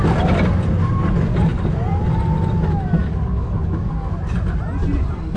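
Roller coaster train's wheels rumbling steadily along the steel track as it runs back toward the station and slows near the end, with riders' voices over it.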